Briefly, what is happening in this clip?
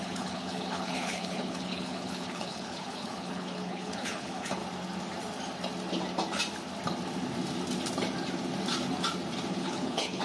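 Steady mechanical hum from a wok station's gas burner and fan, with a metal ladle clinking and scraping against the wok many times.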